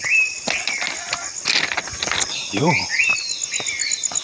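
Footsteps crunching on the loose stone ballast of a railway track, irregular sharp crunches throughout. Birds chirp in short calls, and from about three quarters of the way in an insect such as a cricket sets up a rapid, even, high-pitched pulsing.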